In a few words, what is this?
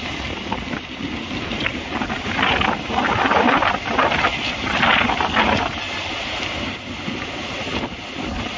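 wind noise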